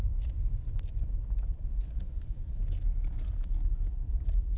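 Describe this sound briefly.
Car driving slowly, heard from inside the cabin: a steady low rumble of engine and tyres, with scattered light ticks and knocks.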